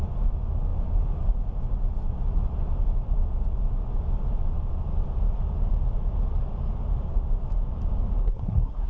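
Steady low rumble of a moving car heard from inside the cabin: road and engine noise, heavy in the bass. It cuts off abruptly at the end.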